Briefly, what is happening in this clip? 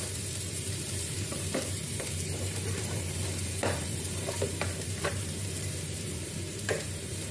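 Fried rice stir-frying in a large metal wok: a steady sizzle under the scraping and clicking of spatulas turning the rice against the pan.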